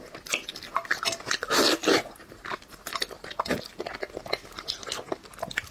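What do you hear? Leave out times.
A person biting and chewing food close to a clip-on microphone, with crunching.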